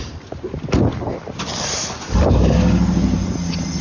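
A sharp thump about a second in, like a car door shutting, then a little past halfway a car engine starts and settles into a steady low idle.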